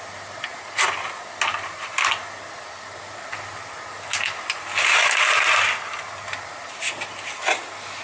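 Spatula clicking and knocking against a glass mixing bowl as cake batter is scraped out into a paper-lined loaf pan: a handful of light separate knocks, with one longer scraping rustle of about a second a little past the middle.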